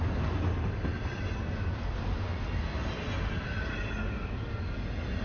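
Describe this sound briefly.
Freight train's autorack and flat cars rolling past at speed: a steady, loud rumble of steel wheels on rail.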